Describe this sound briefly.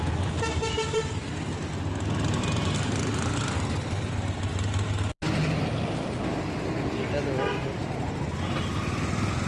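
Street traffic: a vehicle engine running steadily.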